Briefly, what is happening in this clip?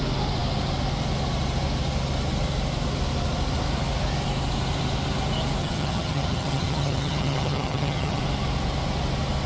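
Robinson R44 helicopter in cruise flight, heard from inside the cabin: the steady, loud drone of engine and rotors with a strong constant low hum.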